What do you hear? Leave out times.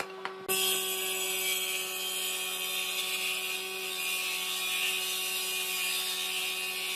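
A power tool working wood: its motor hums steadily throughout, and a loud rasping of the tool biting into the wood comes in three long passes with short breaks between.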